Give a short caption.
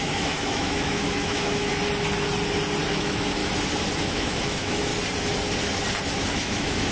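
Scrap radiator shredding and hammer-crushing separation line running: a twin-shaft shredder, hammer crusher and conveyor. The noise is loud and steady, with a few held hums.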